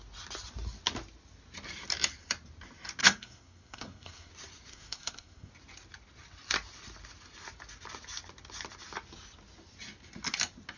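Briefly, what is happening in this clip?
Folded paper rustling and crinkling in scattered short crackles as hands crease and shape a paper airplane.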